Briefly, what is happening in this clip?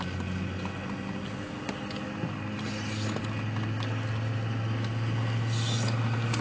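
Piper Archer II cockpit being readied for engine start.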